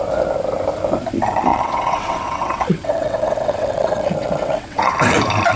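A man imitating an animal with his voice: three long held sounds of a second or more each, with short breaks between them, then a choppier, more broken stretch near the end.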